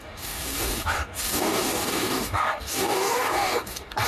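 Snow crab meat being sucked noisily out of a leg shell: several airy slurps over a couple of seconds, then a few sharp clicks near the end.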